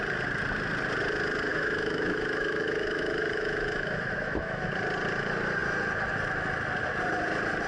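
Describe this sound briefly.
Go-kart engine heard from on board the kart, running hard through laps, its pitch rising and falling over and over as the driver goes on and off the throttle through the corners.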